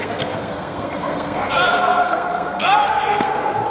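Futsal play on a hard indoor court: scattered knocks of the ball being kicked and bouncing, sneakers squeaking on the floor about two and three seconds in, and players' voices shouting.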